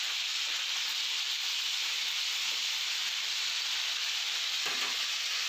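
Chicken pieces and pork chops sizzling steadily in hot oil in a frying pan, with one brief knock about four and a half seconds in.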